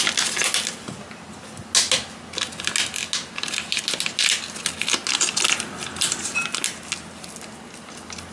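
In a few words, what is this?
spoon and bowl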